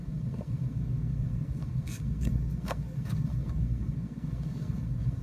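Hands shifting crocheted yarn chains on a wooden desktop: a few soft clicks and rustles about two to three seconds in, over a steady low hum.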